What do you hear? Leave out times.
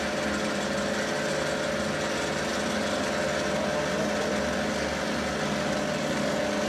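Wood lathe running steadily with a mallet handle spinning between centres while a rag buffs wax onto it: an unbroken motor hum with a clear steady tone.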